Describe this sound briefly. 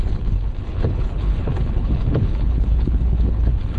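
Rain hitting a car's windscreen and roof, heard from inside the cabin: scattered sharp taps of drops over a steady low rumble.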